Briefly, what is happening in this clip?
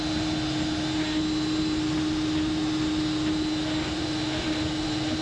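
CNC router running steadily.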